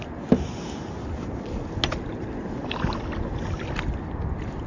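Steady low wind and water noise around a kayak, with a sharp knock about half a second in and a few light clicks as a spinning reel is handled.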